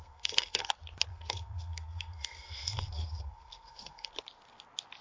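Foil-lined pasta pouches crinkling as forks dig into them, with chewing on noodles. A low rumble runs under it for the first three and a half seconds or so.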